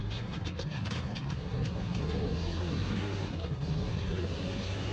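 A Toyota pickup truck's engine running hard as the truck spins donuts on gravel, its tyres scrubbing and throwing gravel, with sharp clicks of flung stones in the first second or so.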